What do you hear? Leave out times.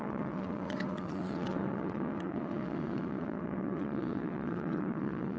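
Bow-mounted electric trolling motor running with a steady hum, over wind and water noise.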